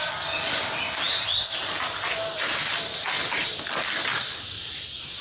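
Handling noise from the homemade motorcycle-chain bar clamp on the bench: scattered light clicks and knocks, busiest in the middle stretch. A few short chirps come about half a second in.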